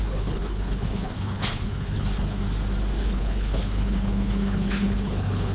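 Steady low hum inside a passenger train carriage, from its onboard machinery, with a few sharp clicks and knocks about one and a half, three and a half and four and a half seconds in.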